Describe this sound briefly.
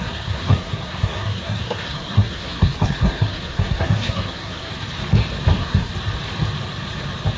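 Thick semovita being stirred and turned in a pot.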